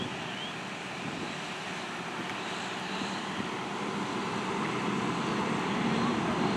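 Steady engine-like rumble with a low hum over outdoor noise, slowly growing louder; three short, high rising chirps near the start.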